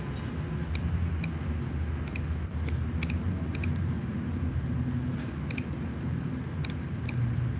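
Scattered clicks of a computer mouse, several in quick double-click pairs, over a low steady hum.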